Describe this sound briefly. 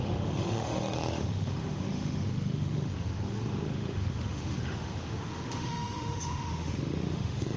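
Busy road traffic at close range: the engines of cars, vans, trucks and motorcycles running and passing in a steady, dense rumble.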